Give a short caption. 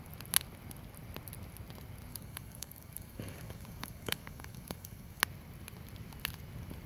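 Wood campfire crackling, with sharp pops at irregular intervals.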